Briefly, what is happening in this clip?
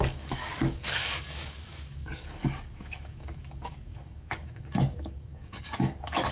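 Plastic shrink wrap crinkling and tearing as it is pulled off a cardboard kit box.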